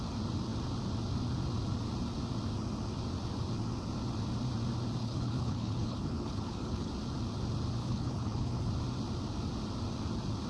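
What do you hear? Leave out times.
Cooling fans of a broadcast transmitter running steadily: a constant, unchanging air noise with a low hum underneath.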